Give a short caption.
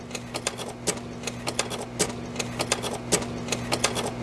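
A steady low electrical-sounding hum overlaid by irregular sharp clicks that grow denser and louder.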